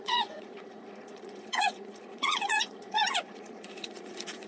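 Four short, high-pitched whimpering squeaks, each bending in pitch, over faint scattered clicks.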